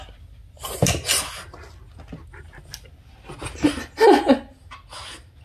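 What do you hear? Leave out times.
A Boston terrier making short bursts of noise as it lunges at, paws and mouths a window-cleaning squeegee; the dog is upset at the tool.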